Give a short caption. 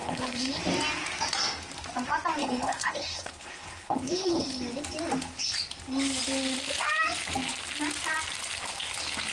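Scrambled eggs frying in hot oil in a frying pan, sizzling while a wooden spatula stirs and scrapes them around the pan.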